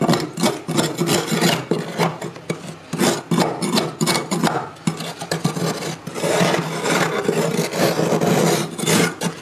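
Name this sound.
frost scraping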